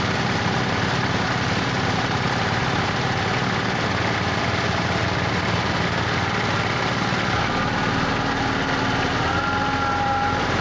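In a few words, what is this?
tractor engine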